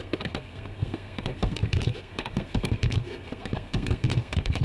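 Keystrokes on a computer keyboard: quick, irregular clicks coming in short runs with brief pauses between them.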